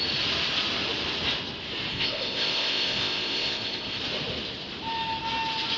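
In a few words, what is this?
freight train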